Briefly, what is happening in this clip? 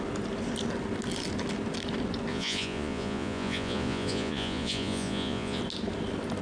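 Close-up eating sounds: the shells of giant tiger prawns being cracked and peeled by hand, with chewing, in many scattered sharp clicks and crackles.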